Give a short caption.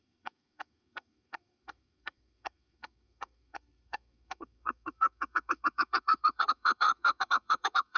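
Female chukar partridge calling.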